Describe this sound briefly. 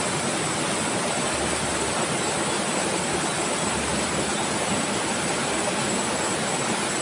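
Steady, even rushing noise of a river flowing, with a thin, high, steady whine over it.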